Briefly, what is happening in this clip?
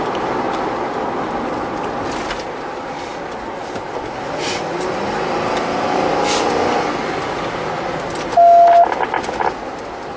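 Patrol car driving, a steady engine and road noise heard from inside the cabin.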